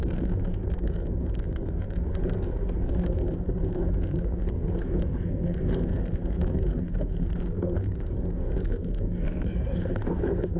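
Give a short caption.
Steady low rumble of wind and rolling tyres from a cyclocross bike being ridden, with frequent short clicks and rattles.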